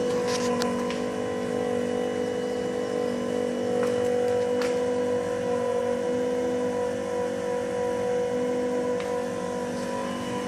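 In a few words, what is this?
fan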